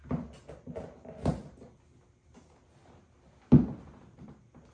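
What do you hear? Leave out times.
Black patent platform stiletto pumps with six-inch heels knocking on a hard floor as they are put on.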